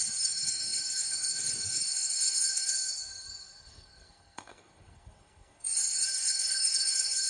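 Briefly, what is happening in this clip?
Altar bells ringing at the elevation of the chalice at the consecration.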